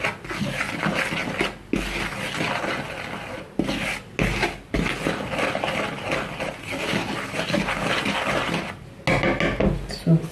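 Wire whisk stirring dry flour in a plastic bowl: a soft, scratchy swishing with brief pauses. Near the end come a few sharp taps, the loudest sounds.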